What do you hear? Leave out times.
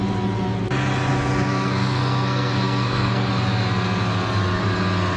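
Snowmobile engine running steadily while riding along a trail.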